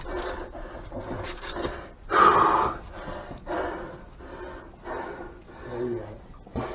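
A person breathing hard and panting from the exertion of squeezing through a tight cave crawl, one strained breath after another, the loudest about two and a half seconds in.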